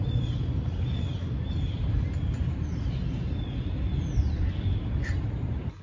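Birds calling outdoors: short, repeated, downward-sliding chirps about once a second, with a couple of sharper calls, over a steady low rumble. The outdoor sound cuts off suddenly near the end.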